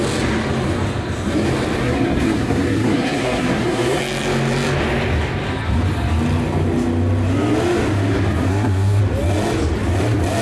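Grave Digger monster truck's supercharged V8 engine revving hard, the note rising and falling with the throttle as the truck drives and lifts into a wheelie.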